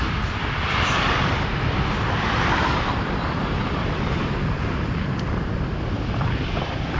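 Steady rushing noise from riding a bicycle alongside road traffic, with wind rumbling on the action camera's microphone and car traffic underneath. A brighter swell of noise rises and fades about one to three seconds in.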